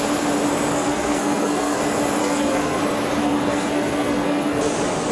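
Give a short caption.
Steady machinery noise of an automated engine production line.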